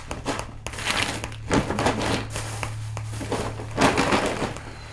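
Brown paper grocery bag rustling and crinkling in repeated bursts as it is handled, over a steady low hum.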